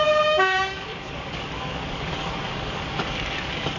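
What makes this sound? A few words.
diesel locomotive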